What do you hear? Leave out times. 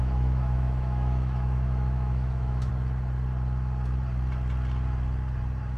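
Massey Ferguson 1020's 1.1-litre diesel engine running steadily under load as the compact tractor pulls a disc harrow.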